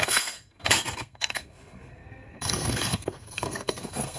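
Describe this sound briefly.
Products being unboxed and handled: cardboard boxes and plastic packaging rustling and crinkling in long stretches, between quick clicks and knocks of parts being picked up and set down.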